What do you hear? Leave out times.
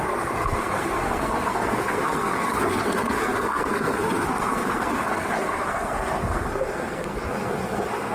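Tubewell water gushing from an outlet pipe and splashing into a brick tank: a steady rushing of water.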